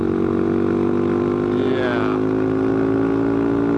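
Motorcycle engine running steadily while riding, its pitch easing slightly lower over the few seconds.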